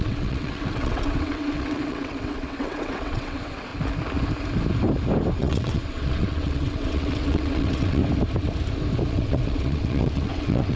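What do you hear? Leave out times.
Mountain bike rolling down a dirt trail: wind buffeting the microphone over tyre rumble.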